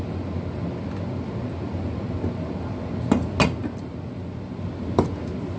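Cleaver cutting through a sea cucumber onto a thick wooden chopping block: three sharp knocks, two close together about halfway through and one more near the end, over a steady low background hum.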